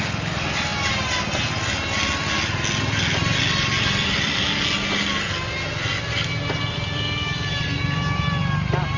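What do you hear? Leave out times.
A motor running.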